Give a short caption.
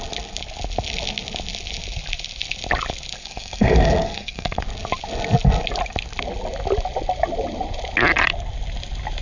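Underwater sound.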